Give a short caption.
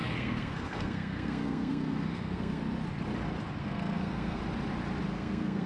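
Go-kart engine running hard, recorded from the kart itself. Its pitch rises and falls over and over as the kart accelerates and brakes through the corners.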